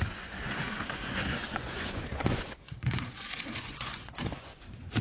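Rushing wind noise on the camera microphone mixed with skis scraping over packed snow, heaviest in the first half, with a few sharp knocks.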